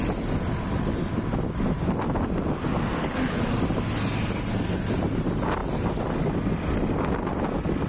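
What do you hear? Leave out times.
Wind rushing over the microphone with the engine and tyre noise of a motorcycle riding in traffic.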